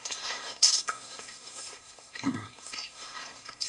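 Close-up chewing of a crisp potato pancake, with a single sharp click of a metal fork about a second in and a faint second click near the end.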